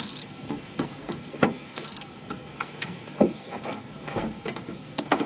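Plastic zip tie being pulled tight, its teeth ratcheting through the lock in a run of quick clicks. There is a brief scratchy rasp about one and a half seconds in and a louder click a little later.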